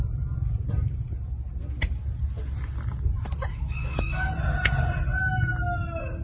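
Thai ornamental bantam rooster crowing once: a long call starting about three and a half seconds in that drops in pitch at the end. Two sharp clicks stand out, one near one and a half seconds in and one during the crow, over a steady low rumble.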